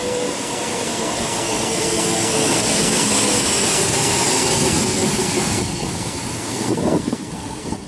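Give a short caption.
Trains passing through a station on the main line close to the platform.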